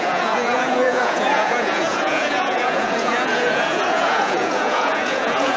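Many people talking over one another at once: a crowd's chatter, steady throughout with no single voice standing out.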